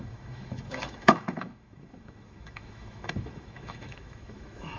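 Knocks and bumps against a kayak's hull as a person climbs in and handles the paddle, with a sharp knock about a second in the loudest, then a few fainter knocks.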